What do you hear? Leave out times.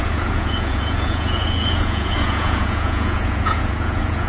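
Diesel shunting locomotive running with a steady low rumble as it moves slowly across the yard.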